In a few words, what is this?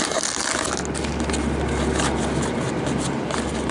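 foil wrapper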